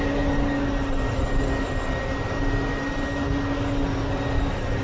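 Ashok Leyland sleeper coach on the move, heard from inside the front cabin: a steady drone of engine and road noise with a constant low hum.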